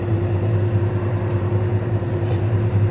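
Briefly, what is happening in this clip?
Loaded semi truck's diesel engine idling steadily: an even low hum with a constant higher tone.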